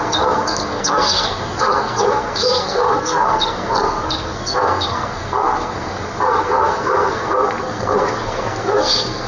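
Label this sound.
dog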